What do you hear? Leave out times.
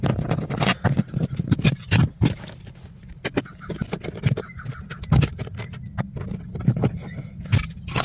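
BMW 535i E34's M30 straight-six engine running steadily, heard from inside the cabin, on a car that is being fixed for a rough idle and misfiring.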